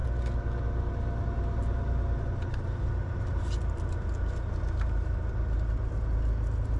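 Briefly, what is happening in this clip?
Semi truck's diesel engine and road noise while driving: a steady low rumble.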